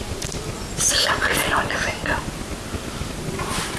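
A person whispering for about a second, starting about a second in, after a couple of faint clicks.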